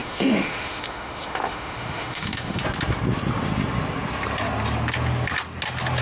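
Light metallic clicks and rattles as a Festool UG-Kapex stand's wing bracket is pushed into its V-groove and its clamping knob is turned by hand. A low steady hum comes in about halfway through.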